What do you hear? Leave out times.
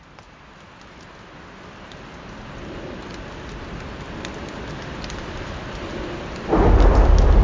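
Thunderstorm: rain fades in from silence and builds slowly.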